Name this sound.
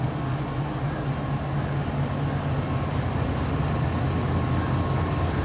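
locomotive engine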